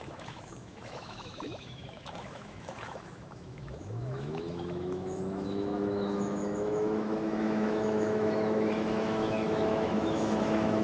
Ukraine / Vinnytsia / project Alley 12,7 / sound #18 / water scooter
27 June 2020, 15:25